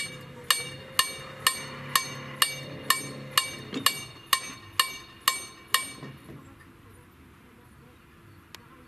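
Level-crossing warning bell (KLD-4013 acoustic signal) ringing with evenly spaced metallic strikes, about two a second, each ringing on briefly. It stops about six seconds in.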